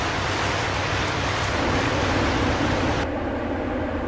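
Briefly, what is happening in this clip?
Steady rushing of wind and water wash from a passing container ship.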